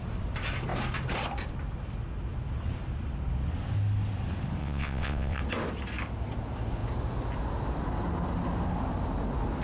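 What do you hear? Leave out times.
Steady low engine rumble as a RAM pickup is driven down a car carrier trailer's steel deck and ramps.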